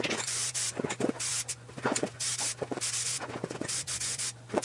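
Aerosol spray can of SEM Color Coat satin black hissing in short passes, each a fraction of a second, as a light first coat is misted onto plastic door panels. A few sharp clicks fall between the passes.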